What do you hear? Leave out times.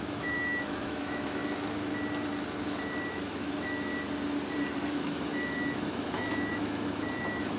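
Tracked hydraulic excavator's diesel engine running steadily.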